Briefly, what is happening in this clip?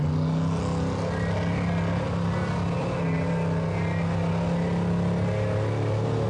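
Old Dodge pickup's gasoline engine running hard at high, steady revs as it drags a weight-transfer pulling sled.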